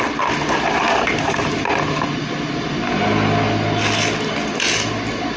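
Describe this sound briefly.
Hands handling a cardboard box and plastic parts packaging on a desk: scattered clicks, knocks and rustles at uneven intervals.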